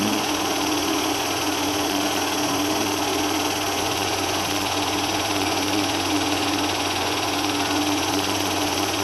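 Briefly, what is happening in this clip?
Steady hiss with a constant low hum, unchanging throughout.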